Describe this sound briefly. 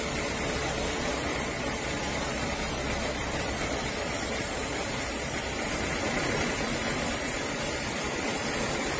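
Sawmill blade cutting lengthwise through a large teak log: a loud, steady hiss of the cut over the constant hum of the saw's drive.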